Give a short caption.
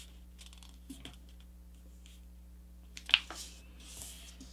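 A sheet of paper being folded and creased by hand: faint rustling and sliding as the fold is pressed flat.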